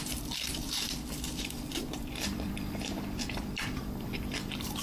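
Close-miked chewing of a bite of fresh green onion: irregular crisp crunches and wet mouth clicks, one sharper crunch a little before the end.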